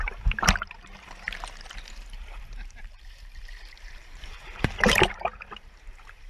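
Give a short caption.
Shallow sea water sloshing and splashing against a camera held at the waterline.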